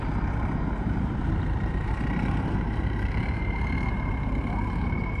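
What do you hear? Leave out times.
Long-tail boat engine running steadily as the boat passes at speed.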